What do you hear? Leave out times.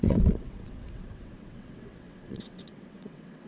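Pliers and a screwdriver working small metal RC shock-absorber parts by hand: scattered light clicks and knocks.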